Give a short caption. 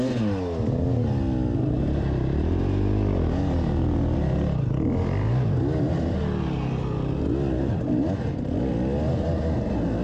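Husqvarna enduro dirt bike engine revving hard and easing off over and over on a rough, steep trail.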